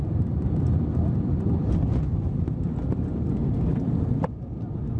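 Airbus A320 cabin during the landing roll: a steady heavy rumble of the engines and the wheels on the runway, heard from a seat over the wing. About four and a half seconds in there is a single sharp click, and the rumble is a little quieter after it.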